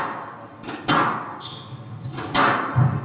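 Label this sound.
squash ball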